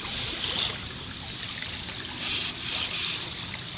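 Aerosol can of carburetor cleaner sprayed in three short hissing bursts, a little over two seconds in, blasting out a partly plugged idle (low-speed) jet from a Yamaha 20 HP four-stroke outboard carburetor.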